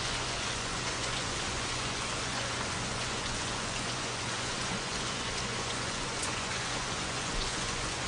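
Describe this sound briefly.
Steady rain falling, an even hiss of drops hitting a surface.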